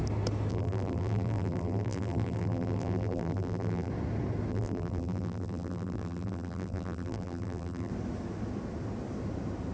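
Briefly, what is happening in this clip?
Steady cabin noise of a taxi cruising at expressway speed: a constant low hum under even tyre and road rumble.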